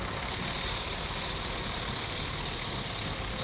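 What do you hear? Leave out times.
Fire engine's diesel engine running at a low idle as the pumper creeps slowly past, a steady low rumble.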